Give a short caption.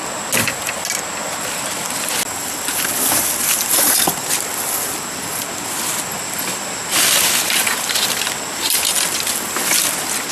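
Machete chopping through thin branches and brush.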